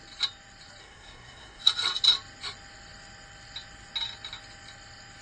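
Light metallic clicks and taps of a steel try square being set on and shifted against a steel baseplate, a small cluster about two seconds in and a few softer ones later.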